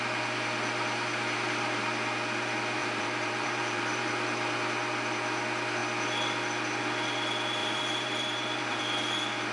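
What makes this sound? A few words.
metal lathe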